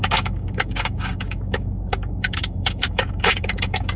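Irregular light clicks and taps from handling small plastic makeup items, a lip gloss tube and its applicator wand, over the steady low hum of the car.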